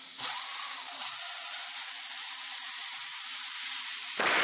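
Toro 2150 kV brushless motor of an electric-converted Mugen MRX3 on-road car running on the bench through its two-speed transmission: a steady high whine, turning to a much louder rushing sound near the end as it speeds up, which the owner points to as the second gear kicking in.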